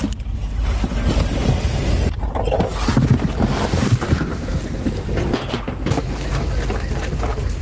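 Wind rumbling on the microphone at the shore, with indistinct voices in the background.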